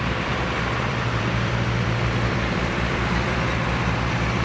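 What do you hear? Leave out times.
John Deere farm tractor engines running as the tractors drive slowly past one after another, a steady low engine hum.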